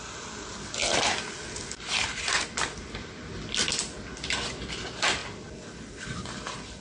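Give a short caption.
Irregular kitchen handling sounds: light taps and scrapes of cookware and a silicone spatula working food in a pan, with crinkling.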